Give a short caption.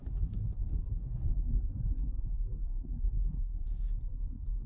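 2025 MG HS being driven: a steady low rumble of engine and road noise, with scattered light clicks and brief hisses.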